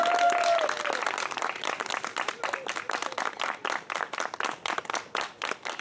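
Audience clapping, loud at first and tapering off, with a voice calling out briefly near the start.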